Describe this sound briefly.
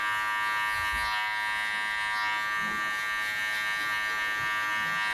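Cordless hair clipper running with a steady motor hum as it cuts a fade.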